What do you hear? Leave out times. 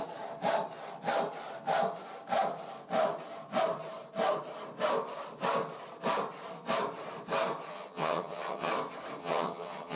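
1880s Richardson Bros. No. 7 hand rip saw ripping down the grain of a wooden board held in a vise.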